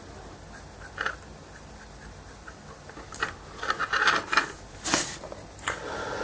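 Small handling sounds on a work table: faint ticks at first, then a cluster of scratchy rustles from about halfway, a sharp knock about two-thirds of the way in, and more rustling near the end.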